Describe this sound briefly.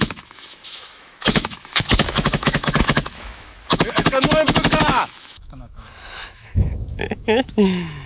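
Small-arms fire at close range: scattered single shots and short bursts of rifle fire.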